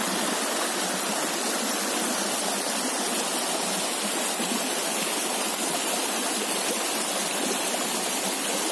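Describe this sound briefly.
Small, fast-flowing stream rushing and splashing over rocks in a steady, unbroken rush of white water.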